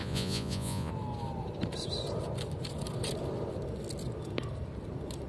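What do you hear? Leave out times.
A kitten's claws scratching and tapping on tree bark and dry ground, as light scattered clicks and rustles over a steady outdoor background.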